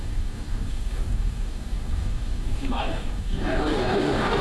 ataka, ranga shankar theatre - bangalor, karnataka, ranga shankar theatre
a second recording at the same location - here an excerpt of a performance
international city scapes- social ambiences, art spaces and topographic field recordings